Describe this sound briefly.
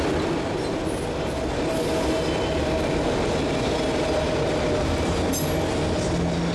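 Freight train of autorack cars rolling across a steel girder railway bridge overhead, a loud steady rumble of wheels on rail.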